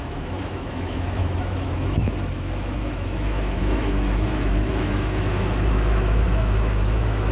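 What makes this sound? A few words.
glass bottle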